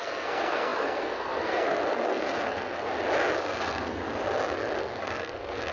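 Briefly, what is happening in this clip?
Mitsubishi F-2's single F110 turbofan running at full afterburner on takeoff.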